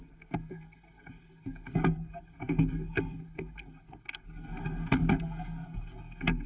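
Sculling boat being rowed: sharp clicks and knocks from the oars working in their oarlocks and the sliding seat, over water rushing along the hull. The sound swells with each stroke, twice.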